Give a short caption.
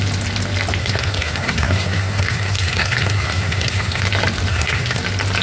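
Cauliflower and tuna balls shallow-frying in hot oil in a stainless steel pan: a steady sizzle with many small pops and crackles.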